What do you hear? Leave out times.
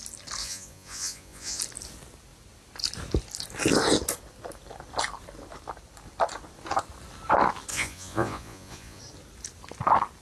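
Close-miked eating sounds of rice and curry eaten by hand: chewing and biting, with fingers mixing rice on the plate. The sounds come in short irregular bursts.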